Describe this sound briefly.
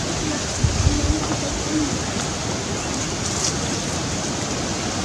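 Steady outdoor background hiss, like distant rushing water.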